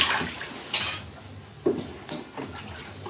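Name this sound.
water splashing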